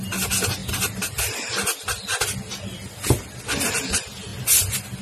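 Marker pen writing on paper: a faint run of short, uneven scratches and squeaks as the letters are drawn, with one sharper tick a little past halfway, over a low steady hum.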